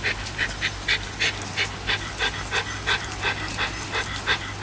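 Basset Fauve de Bretagne puppy chewing and smacking at a treat held in the fingers, a quick wet mouth sound repeated about three times a second.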